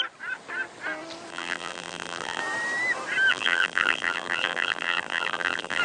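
Gulls calling: a quick run of short, repeated calls at the start, then many overlapping calls, over a steady background hiss.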